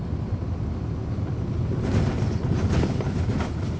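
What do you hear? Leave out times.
Cabin sound of a 2010 NABI 416.15 transit bus with its Cummins ISL9 diesel engine running.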